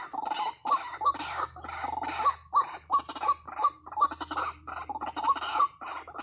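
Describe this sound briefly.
White-breasted waterhen calling.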